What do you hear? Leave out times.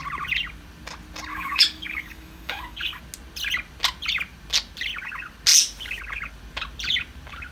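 Budgies chirping and chattering.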